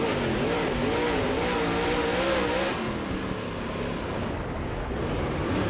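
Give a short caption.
Dirt Super Late Model V8 race engine, heard from inside the cockpit under racing load.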